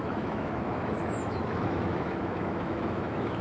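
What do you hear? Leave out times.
Steady background noise of wind and water with a faint, low, steady hum of distant ship engines.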